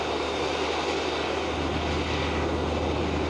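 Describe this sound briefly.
Airbus A320neo airliner on the apron with its jet engines running at idle: a steady rushing noise with a high whine held throughout.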